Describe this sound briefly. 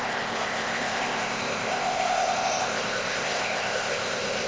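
Freshly rebuilt Saturn S-Series 1.9 L DOHC four-cylinder just started and running its break-in idle.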